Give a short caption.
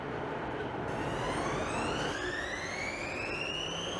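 Prague Metro train running into the station.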